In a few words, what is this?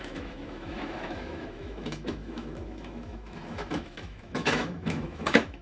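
scissors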